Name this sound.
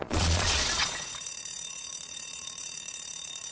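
alarm bell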